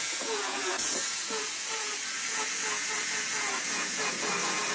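Corded handheld disc sander running against wood: a steady hiss of the abrasive with a motor whine whose pitch wavers every half second or so as the disc is worked along the board.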